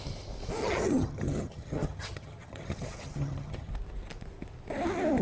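Zipper on a Tutis Sky pram carrycot's fabric canopy being pulled along to close the hood's extension section. It goes in a few short drags, with a run of small clicks in the middle.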